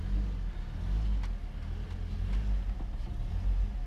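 2013 Toyota Corolla's four-cylinder engine running at low speed as the car is driven up onto ramps, its engine note rising and falling slightly.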